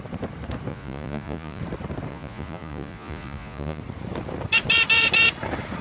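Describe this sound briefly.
Road traffic running close by, with a steady low rumble.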